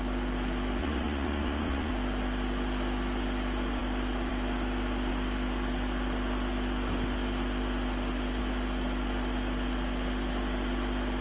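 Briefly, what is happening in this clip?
Steady background hum and hiss with no other events: a constant low hum with a few higher hum tones over an even hiss.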